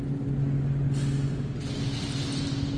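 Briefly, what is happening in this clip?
Steady low mechanical hum made of two unchanging tones.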